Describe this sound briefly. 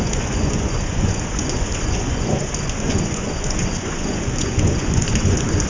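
Rain from a thunderstorm falling steadily, with scattered raindrop ticks over a low, uneven rumble.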